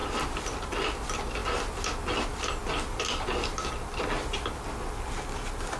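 Small irregular clicks and ticks, several a second, from a bolt being turned by hand into a chair's leg bracket. They thin out about four and a half seconds in.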